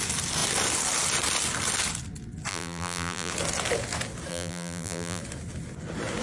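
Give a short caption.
Luxury-goods packaging being unwrapped by hand: tissue and wrapping paper crinkling and tearing, with sharp clicks and taps of boxes and bags being handled.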